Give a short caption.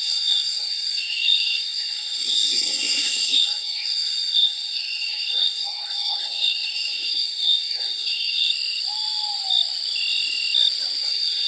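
Steady high-pitched chirring, like insects at night.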